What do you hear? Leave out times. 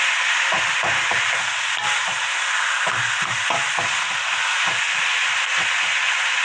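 Boiled pork skin, onion and green onion stir-frying in a frying pan: a steady sizzle, with irregular scrapes and knocks of wooden spatulas tossing the food against the pan.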